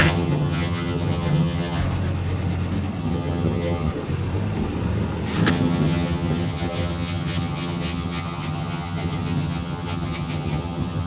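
Close rubbing and scratching noises of fur, cloth and tatami being handled, with a quick run of small rasps about half a second in and another, fainter run after the middle.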